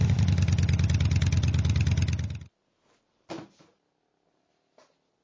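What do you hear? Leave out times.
Motorcycle engine starting: a brief sound.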